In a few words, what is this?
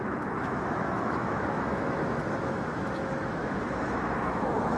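road traffic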